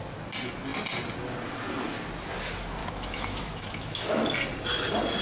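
Metal parts clinking and rattling as they are handled during scooter engine repair work. Two sharp clinks come about half a second in, and a run of lighter clinks builds to a louder knock and rattle near the end.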